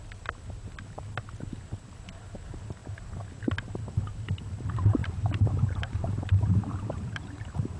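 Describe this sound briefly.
Underwater sound over a coral reef: scattered sharp clicks and crackles over a low rumble of water moving around the camera.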